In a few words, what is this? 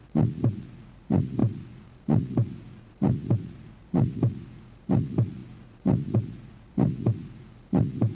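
heartbeat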